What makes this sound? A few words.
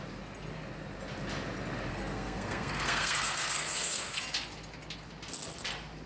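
engine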